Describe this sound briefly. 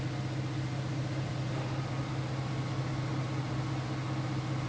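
A couple of sharp metal clicks.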